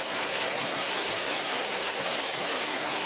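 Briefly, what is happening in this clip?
Rushing water of a rocky mountain stream and waterfall.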